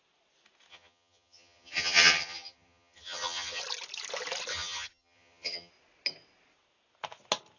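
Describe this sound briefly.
Art supplies being handled: boxes, a paint set and a sketchbook taken out and set down, giving short bursts of rustling and clatter with scattered light knocks and clicks between.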